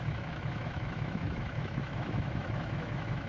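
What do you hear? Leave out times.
An old six-wheel dump truck's engine idling steadily with its tipper bed raised.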